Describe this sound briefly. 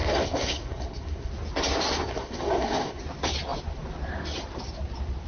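Steel tape measure being pulled out and handled against a wall: a handful of short scraping, rustling noises.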